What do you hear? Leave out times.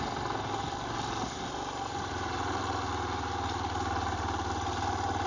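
Yamaha trail motorcycle's engine running while riding a dirt track.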